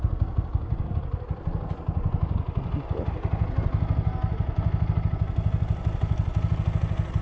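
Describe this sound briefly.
Motorcycle engine idling with an even, fast pulsing beat.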